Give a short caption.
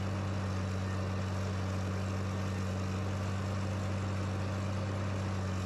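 Heavy diesel engine running at a steady speed.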